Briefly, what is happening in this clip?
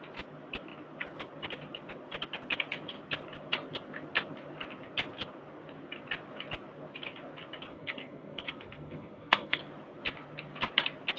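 Typing on a computer keyboard.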